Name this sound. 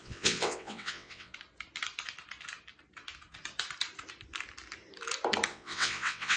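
kitten claws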